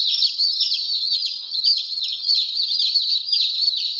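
A brood of Light Brahma chicks peeping continuously: many high, overlapping peeps, each falling in pitch.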